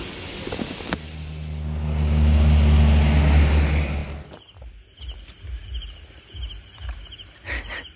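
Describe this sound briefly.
Night insects chirping in steady pulses, with irregular low thumps of footsteps and handling over them.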